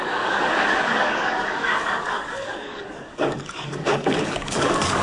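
Studio audience laughing throughout, with a few sharp knocks about two-thirds of the way in.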